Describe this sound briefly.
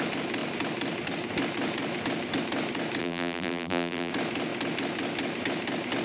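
Hand-cranked Gatling gun firing blanks in a long continuous rapid burst.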